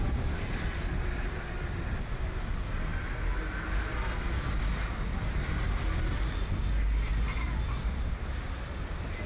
Zhejiang Road, Zhabei District - on the street
Various sounds on the street, Traffic Sound, Bicycle brake sound, Trumpet, Brakes sound, Footsteps, Bicycle Sound, Motor vehicle sound, Binaural recording, Zoom H6+ Soundman OKM II